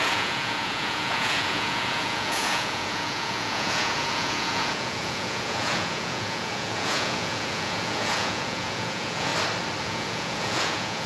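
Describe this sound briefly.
Tinplate printing line with UV curing oven running.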